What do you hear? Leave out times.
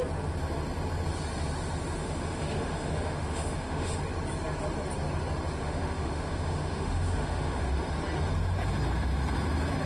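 Passenger train heard from inside the carriage.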